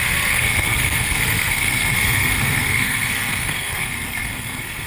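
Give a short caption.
2008 Audi RS4's V8 engine heard from inside the cabin at track speed, with road and wind noise.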